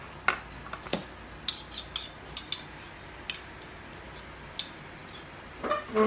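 Metal spoons clinking and scraping against a bowl as thick slime is stirred, in scattered single clicks. A short held voice sounds near the end.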